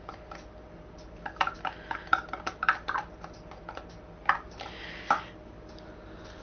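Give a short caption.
Plastic paint cups and a wooden stir stick handled on a tabletop: scattered light taps and clicks.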